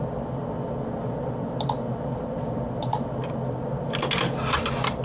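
Computer keyboard keystrokes: two single clicks, then a quick run of key presses about three and a half seconds in, over a faint steady low hum.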